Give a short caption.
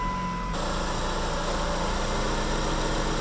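Plymouth's 2.4L four-cylinder engine idling steadily just after starting on the first try, freshly reassembled after a head gasket and timing belt replacement.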